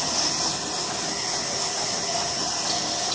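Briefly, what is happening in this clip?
Large belt-driven vertical band saw running, its blade ripping through a long timber plank: a steady high hiss.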